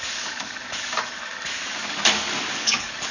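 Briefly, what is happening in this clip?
Automatic brick force wire mesh welding machine running: its pneumatically driven welding heads clack again and again over a steady hum.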